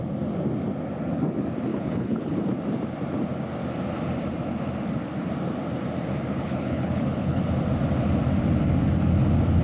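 High-speed passenger ferry running past at speed: a steady rushing of its engines and wash, mixed with waves breaking on shore rocks and wind buffeting the microphone, growing somewhat louder over the last few seconds as the ferry comes closest.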